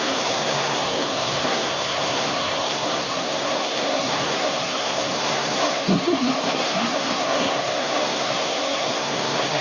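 Parrot AR.Drone quadcopter's four electric rotors whirring steadily in flight, their pitch wavering up and down as the motors adjust to hold and climb. A couple of brief low bumps come a little past halfway.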